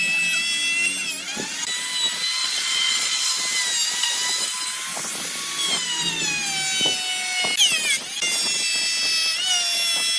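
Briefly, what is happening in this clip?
Handheld electric plunge router cutting a profile into pine door-frame rails. It gives a high motor whine whose pitch keeps dipping and recovering as the bit bites into the wood.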